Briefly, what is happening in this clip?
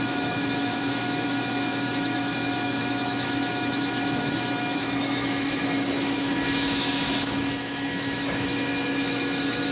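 1987 Okuma LB15 CNC lathe running smoothly under power, its spindle drive whining with several steady tones.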